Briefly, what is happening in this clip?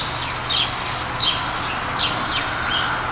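Blue jays calling.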